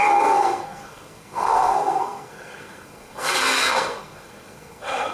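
A man breathing hard from exertion during reverse planks: four forceful breaths, about one every two seconds, the first the loudest.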